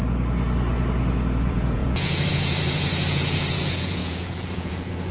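John Deere combine running steadily with a deep, even hum. About two seconds in the sound changes abruptly: the lowest hum drops away and a hiss comes in, fading out over the next couple of seconds.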